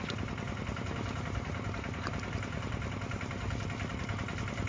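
An engine running steadily, a continuous low hum with no change in speed.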